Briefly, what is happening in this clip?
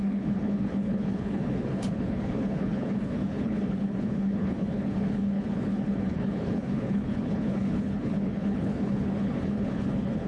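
Cabin noise of an Airbus A350-900 taxiing: a steady low drone and rumble of the engines at taxi power and the air conditioning, heard through the cabin.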